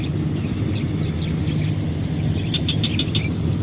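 Marsh ambience: a steady low rumble with a quick run of short, high chirps, about six a second, near three seconds in.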